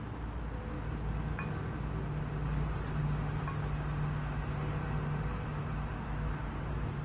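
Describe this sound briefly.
Steady low outdoor background rumble with a few short, light metallic clinks from kettlebells moved through floor chest flies.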